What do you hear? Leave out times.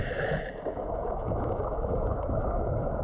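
Muffled, steady rush and rumble of water heard by a camera microphone underwater while snorkeling.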